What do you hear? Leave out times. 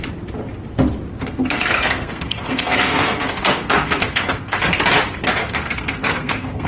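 Crinkly rustling and crackling of vinyl window clings and their backing paper being handled and pressed onto a window pane, coming in irregular bursts.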